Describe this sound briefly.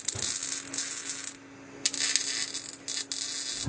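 Stick (arc) welding on a steel muffler: a few metal clinks over a steady shop hum.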